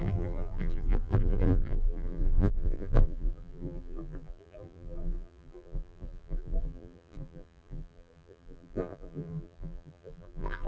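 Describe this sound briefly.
Muffled underwater rumble and rushing water heard through a submerged camera's microphone, with repeated knocks and clicks from handling the camera and spear.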